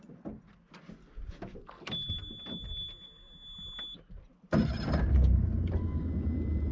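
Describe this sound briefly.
Clicks and knocks of handling on a metal boat, with a brief steady high beep.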